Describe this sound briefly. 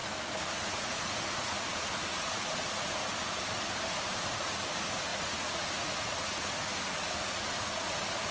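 Small waterfall pouring over a rock face into a pool: a steady rush of falling water.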